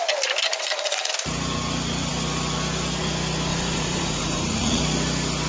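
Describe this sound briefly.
A run of sharp clicks and metallic clatter as a new band blade is fitted to a Wood-Mizer band sawmill.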